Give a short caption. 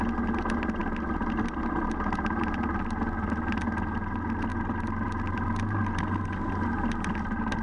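Enduro motorcycle engine running at steady low speed, heard close up from the bike.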